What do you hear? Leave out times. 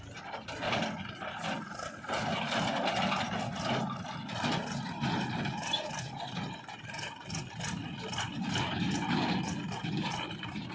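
Mahindra 475 DI tractor's four-cylinder diesel engine running as it pulls a trolley over rough dirt ground, with frequent short clanks and rattles throughout.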